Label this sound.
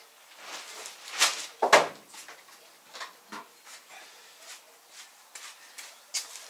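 plastic crate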